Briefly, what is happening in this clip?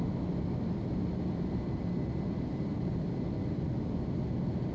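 General Electric CF6 turbofan engines of an Airbus A330-300 at climb thrust just after takeoff, heard inside the cabin as a steady low roar with a thin whine.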